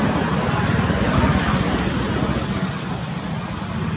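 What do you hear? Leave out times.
Steady hum of a motor vehicle's engine running.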